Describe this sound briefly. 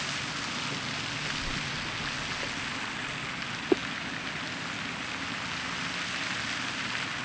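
Steady splashing hiss of a pond's spray fountain.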